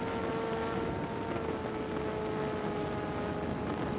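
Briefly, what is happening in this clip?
Electric RC plane's brushless outrunner motor and propeller whining on a landing approach, with wind rushing over the microphone.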